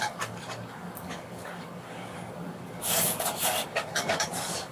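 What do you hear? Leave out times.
Chopsticks and a metal spoon clicking against a pan of ramen noodles.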